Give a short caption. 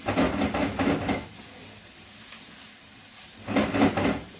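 Bacon sizzling in a frying pan with a steady hiss, while it is stirred and scraped round the pan.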